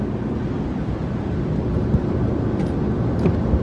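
Steady rushing hum of a running HVAC air handler's blower, with a few light clicks in the second half.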